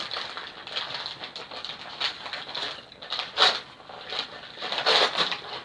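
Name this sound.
wrapping paper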